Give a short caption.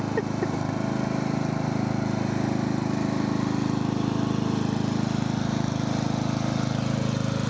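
Riding lawn mower engine running steadily at a constant speed.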